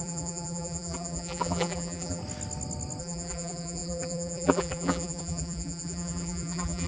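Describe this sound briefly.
Crickets chirping steadily in a fast, high trill. A few light knocks and scrapes come as loose soil is pushed by hand over a stone slab.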